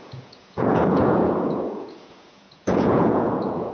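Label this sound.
drum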